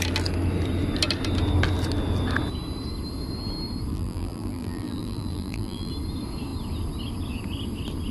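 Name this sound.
tackle box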